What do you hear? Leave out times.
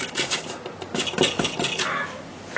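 Paintbrush scrubbing and dabbing paint onto a gessoed MDF board.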